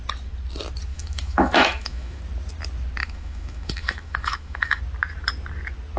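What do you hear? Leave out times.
Small clear plastic jars of nail glitter being handled: scattered light clicks and taps.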